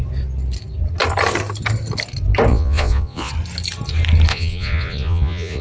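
Handling around a car's open driver's door: several sharp clicks and knocks, the clearest about half a second in and near the middle, over a low rumble on the microphone.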